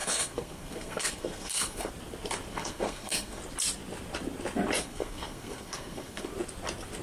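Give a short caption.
Close-up eating of a fried chicken drumstick: bites into the coated chicken and chewing, with many short, sharp crunches and clicks scattered through.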